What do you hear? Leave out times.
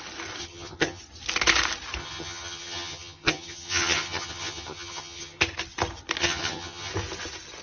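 Homemade calcium carbonate gym chalk blocks squeezed and crumbled in bare hands.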